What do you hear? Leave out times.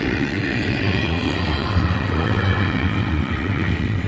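BNSF double-stack container train rolling past with a steady rumble and clatter of steel wheels on rail.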